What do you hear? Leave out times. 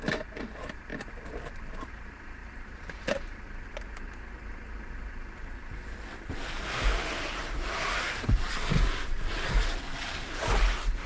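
Handling noises: scattered clicks and knocks.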